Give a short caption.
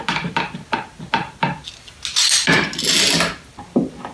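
Metal bar clamps and a plastic trigger clamp being handled and tightened on a glued stack of wooden strips.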